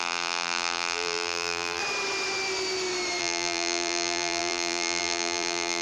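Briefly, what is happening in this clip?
Corded electric drill driving a homemade wooden wire-stripping machine, running steadily and loud while insulated wire is fed through its rollers.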